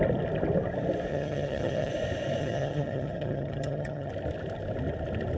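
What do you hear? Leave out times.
Muffled underwater noise through a dive camera's housing: a steady low rush with a faint hum.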